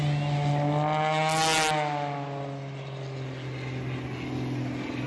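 A small airplane's engine drones overhead during an aerobatic display. Its note rises and then falls in pitch as the plane passes, over a steady low hum. A brief rush of noise comes about one and a half seconds in.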